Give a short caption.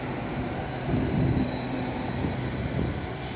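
Great Western Railway Hitachi bi-mode Intercity Express Train moving slowly along the platform on its underfloor diesel engines: a steady engine hum and running noise with a thin high whine.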